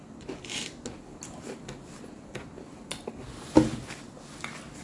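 Eating and handling fried food: chewing with small crisp clicks and rustles. One sharp knock, much louder than the rest, comes a little under four seconds in.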